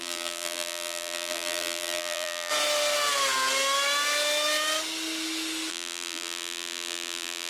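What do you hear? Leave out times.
Router running on a homemade router lathe: a steady, high motor whine over a rushing hiss.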